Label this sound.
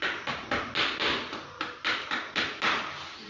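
hand cultivator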